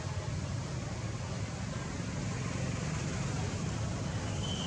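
Steady outdoor background noise with a low rumble, with a brief faint high chirp near the end.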